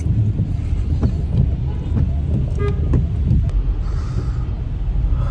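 Car driving on a flooded road in heavy rain, heard inside the cabin: a steady low rumble of engine and tyres, with a brief hiss about three and a half seconds in.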